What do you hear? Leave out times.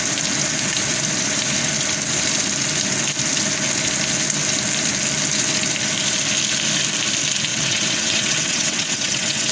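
Pork pieces sizzling steadily in hot oil in a frying pan.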